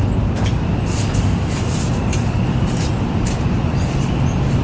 Mill Creek Pond, Alpharetta, GA, USA - Neighborhood Pond
Recording at a pond in a neighborhood park. The area is surrounded by traffic, which bleeds heavily into the recording. Birds are heard throughout. There were lots of geese, especially towards the end of the recording. There are frogs off to the right, but they're difficult to hear due to being masked by louder sounds. A group of people walked down to the gazebo next to the recorder around halfway through the session.
The recording audibly clipped a couple times when the geese started calling right in front of the recording rig. This was captured with a low cut in order to remove some of the traffic rumble.
[Tascam Dr-100mkiii & Primo EM-272 Omni mics]
Georgia, United States